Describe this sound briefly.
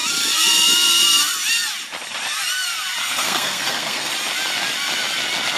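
Electric ducted fans of a Flex Innovations FV-31 Cypher radio-controlled VTOL jet whining in flight. The pitch wavers up and down with throttle.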